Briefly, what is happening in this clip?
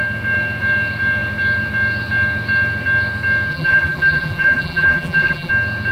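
Railroad crossing warning bell ringing steadily over the low rumble of an approaching train, which grows louder.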